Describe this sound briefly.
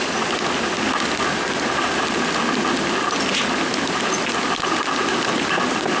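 Outdoor snowfall ambience: a faint steady hiss with scattered light ticks and pats.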